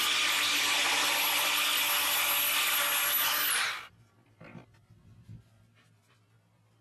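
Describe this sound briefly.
Corded jigsaw cutting through plywood.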